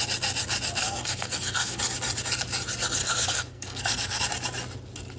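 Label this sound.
scraping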